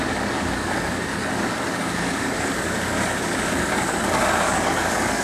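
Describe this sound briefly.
Brushless electric motor of a model Piper Cub whining steadily as the plane comes down and taxis on asphalt.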